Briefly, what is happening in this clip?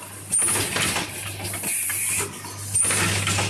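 Automatic screw-locking machine cycling: pneumatic cylinders clack and valves release bursts of hissing air.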